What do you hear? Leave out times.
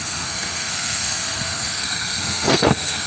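Three small E88 camera drones flying, their propellers giving a high buzzing whine of several tones that waver up and down as the motors speed up and slow.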